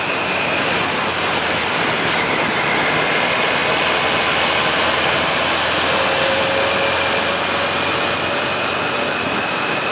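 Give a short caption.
Suzuki GSX1400's inline-four engine running steadily while riding, mixed with wind rushing over the microphone. A steady high whine sits over it, drifting slightly in pitch.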